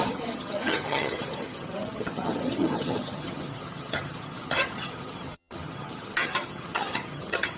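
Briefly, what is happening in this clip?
Mustard seeds, curry leaves and garlic sizzling in hot oil in a nonstick pan, a steady hiss broken by many sharp pops and crackles.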